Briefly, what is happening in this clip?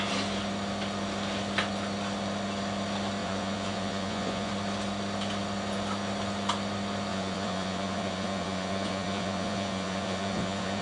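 Small electric motor running with a steady hum, switched on just as it begins.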